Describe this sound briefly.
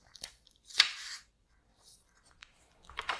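Paper being handled: soft rustling and crinkling of sheets in a few short spells.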